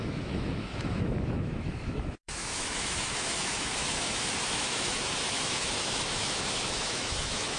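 Wind buffeting the microphone. After a sudden cut about two seconds in, it gives way to the steady rushing hiss of a shallow stream running over rocks.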